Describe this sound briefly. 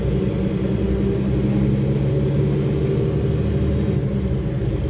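Interior of a 2009 Nova Bus city bus under way: the engine drones low with road rumble, its pitch rising and falling several times as the bus speeds up and slows.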